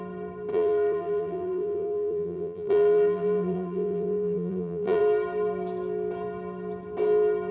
Avignon, France - Avignon Bell
Bell from the Cathedral.
Stereo mic, cassette recorder
5 August 1991, 14:00